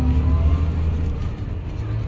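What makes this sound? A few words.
bus engine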